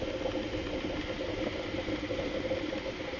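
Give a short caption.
Bambu Lab A1 3D printer running a print, its stepper motors and fans sped up tenfold into a steady, dense whir.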